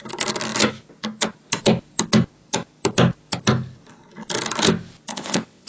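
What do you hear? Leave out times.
Small neodymium magnet balls clicking as they snap onto a block built of magnet balls.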